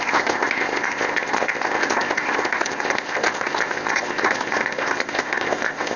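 Audience applauding: many hands clapping steadily, with one set of claps standing out close by at about three a second.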